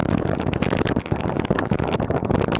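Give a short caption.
Mountain bike riding over a rough dirt trail, with a steady clatter of small knocks and rattles from the bike and camera mount over bumps, and wind rushing across the camera microphone.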